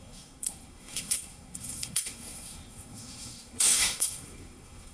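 A few light clicks, then one sharp shot about three and a half seconds in from an unregulated Extreme Tactical V4 PCP air rifle, firing a 10-grain pellet at about 1,020 fps.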